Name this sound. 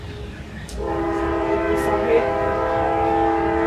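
train horn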